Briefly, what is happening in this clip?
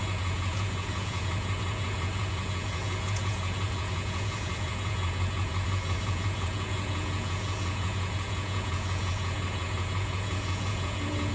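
Irrigation pump motor running steadily: a constant drone with a strong low hum that holds the same pitch throughout.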